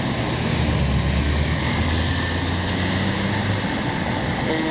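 Heavy diesel engine of an E-One fire pumper rumbling as the truck pulls out of its bay. Near the end its horn starts sounding, a steady chord of several tones.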